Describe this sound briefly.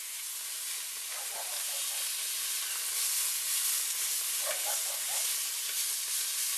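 Beef steaks sizzling steadily in a very hot roasting pan that keeps frying after its hob is switched off. A wooden spatula moves the steaks now and then.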